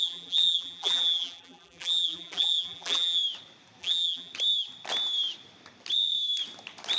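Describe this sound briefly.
A whistle blown in rhythmic blasts, repeating in groups of two short blasts and one longer one, keeping time for a mass drill exercise.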